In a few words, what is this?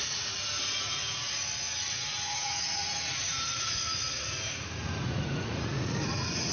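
motor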